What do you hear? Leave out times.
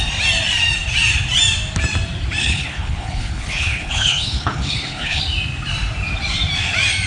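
Several birds chirping and calling at once: many short whistled notes that sweep up and down, mixed with rapid repeated notes, over a low steady rumble.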